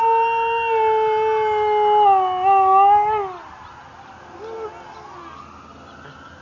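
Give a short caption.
An Alaskan Malamute howls in two long howls.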